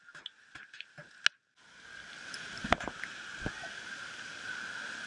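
Water splashing and running down a water slide: first a few scattered drips and splashes, then from about two seconds in a steady rush of flowing water, with a sharp splash about three seconds in.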